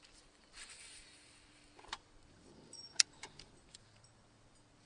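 Small clicks and rattles of fishing tackle being handled: a baitcasting reel and the lure on its line. The loudest is one sharp click a little past the middle.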